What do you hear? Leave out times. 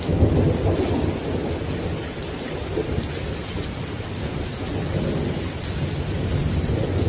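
Steady rain falling.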